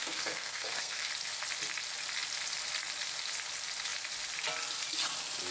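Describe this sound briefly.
Mantis shrimp and spice paste sizzling steadily in a hot wok, stirred with a metal spatula that clicks and scrapes against the pan.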